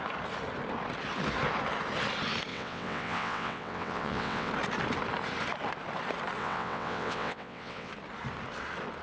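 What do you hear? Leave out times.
Ice hockey skate blades scraping and carving across an outdoor rink, with hockey sticks knocking the puck now and then and players' shouts.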